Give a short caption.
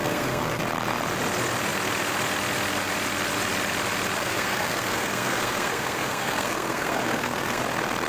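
Helicopter engine and rotor heard from inside the cabin: a steady, loud din with a constant low hum underneath.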